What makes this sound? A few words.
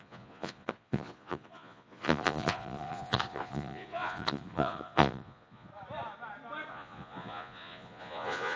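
car door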